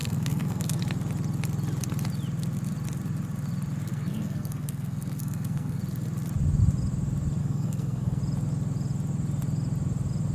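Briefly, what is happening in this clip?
Wood fire crackling in a steel fire pit, with scattered sharp pops, over a steady low hum.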